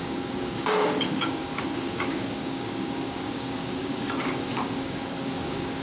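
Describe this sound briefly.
Steady hum from a profile bending machine.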